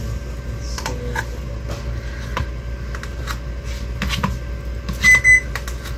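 A spoon clicks and scrapes faintly against plastic while sour cream is spooned into a small container. About five seconds in, a kitchen appliance timer starts beeping with short, high beeps in runs about a second apart, signalling that the cooking is done.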